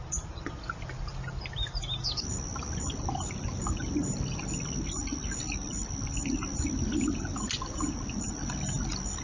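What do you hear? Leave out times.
A shallow brook trickling steadily, with a few sharp clicks.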